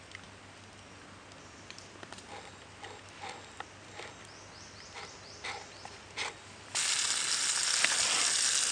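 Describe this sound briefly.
Chicken leg on a bamboo skewer roasting over hot embers, sizzling.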